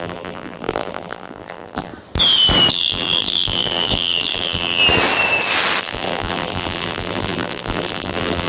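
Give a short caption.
Katan 'Event box' 228-shot firework cake firing.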